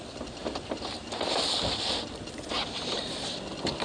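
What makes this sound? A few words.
fish landing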